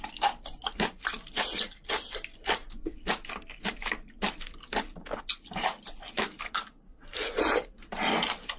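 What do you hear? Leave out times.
Close-miked mukbang eating of Korean spicy braised seafood (haemul-jjim) with bean sprouts: crunchy chewing and wet mouth clicks throughout, broken by several longer slurps as strands are sucked in from the chopsticks.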